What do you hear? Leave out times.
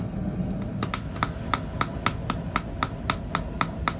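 Hand hammer striking a red-hot 6 mm steel rod on the anvil.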